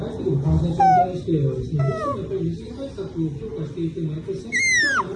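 A pet otter vocalizing while being stroked: continuous low, rapid chattering broken by three high squeals that fall in pitch. The first is short, about a second in. The next comes about a second later. The last and loudest, a longer falling squeal, comes about four and a half seconds in.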